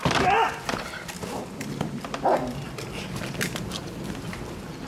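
A protection dog grappling with a man in bite gear on grass. There is a short pitched cry about half a second in, then scuffling with scattered thumps and sharp clicks.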